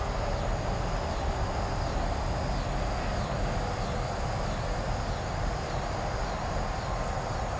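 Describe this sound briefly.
Steady outdoor background rumble.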